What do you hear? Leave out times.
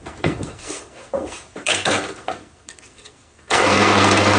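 Scattered metal clicks and knocks of hand work as a slotted steel sleeve and hose clamp are fitted on the back of a lathe spindle.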